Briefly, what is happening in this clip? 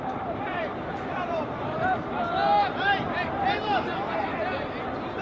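Field sounds of a lacrosse game.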